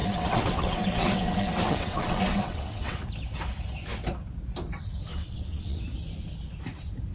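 ATLANT 45Y82 front-loading washing machine in prewash: its drum motor hums in short stretches as it turns the wet load, then stops about two and a half seconds in. Faint splashes and drips from the resting drum follow.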